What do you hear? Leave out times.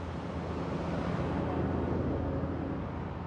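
Harley-Davidson V-twin engine running steadily while riding.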